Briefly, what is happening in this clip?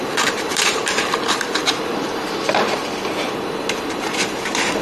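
Hands handling a Zippo gift box and its cardboard inserts: scattered light taps, scrapes and rustles as the box parts and the metal lighters are moved about and set down.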